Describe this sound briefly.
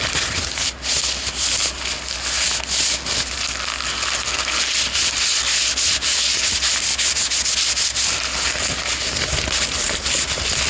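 Paper bag being crinkled.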